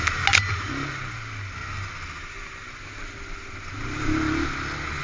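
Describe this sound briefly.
ATV engine running at varying revs while riding over a rough, muddy dirt trail, with the machine rattling over the ruts. There are a few sharp knocks from jolts.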